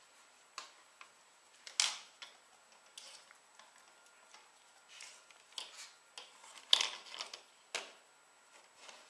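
Yorkshire terrier scuffling on a rug and tiled floor while playing with an object in its mouth: irregular clicks, scrapes and rustles, the loudest about two seconds in and again about seven seconds in.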